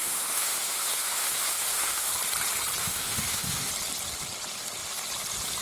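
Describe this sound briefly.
Flour-coated chicken drumstick deep-frying in hot oil: a steady sizzle made of many fine crackles.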